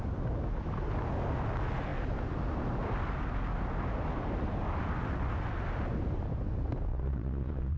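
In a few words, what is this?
wind noise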